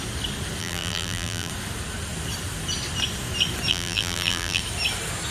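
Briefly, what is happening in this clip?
Bird chirping outdoors.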